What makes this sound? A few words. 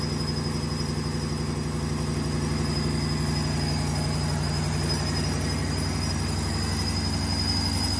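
truck engine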